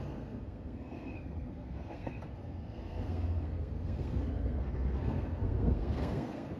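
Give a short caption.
Double-stack intermodal freight cars rolling past close by: steel wheels on rail rumbling steadily and clacking over rail joints.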